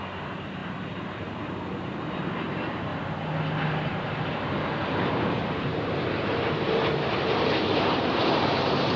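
Jet engines of an Airbus A330-200 airliner on short final approach, growing steadily louder as it descends and flares just above the runway before touchdown.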